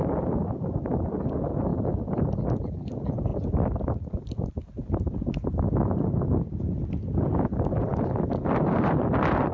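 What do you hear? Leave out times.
Gusting wind buffeting the microphone, rising and falling.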